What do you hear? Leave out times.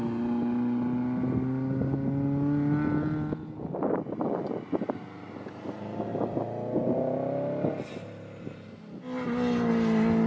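Rally cars, Lada saloons among them, driven hard past one after another: engines revving up and dropping through gear changes, rising and falling as each car passes.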